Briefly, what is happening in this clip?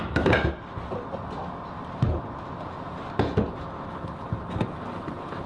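Handling noise from a wool coat being smoothed, shifted and turned over on a workbench.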